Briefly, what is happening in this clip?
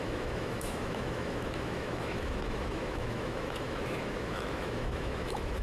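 Hands handling a smartphone's cardboard retail box and the packed charger and cable: a few short clicks and taps.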